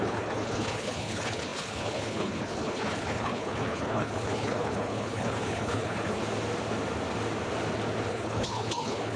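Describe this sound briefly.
Steady mechanical din with a low hum from an industrial stir-fry kettle whose motor-driven scraper arms turn through the food, with a few light clinks.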